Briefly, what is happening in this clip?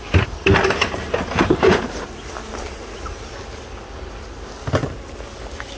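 Honey bees buzzing around an opened hive, a faint steady hum.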